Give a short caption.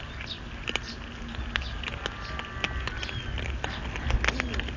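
A group of cats crunching dry kibble off concrete: many quick, irregular crunches and clicks overlapping, with some pieces louder than others.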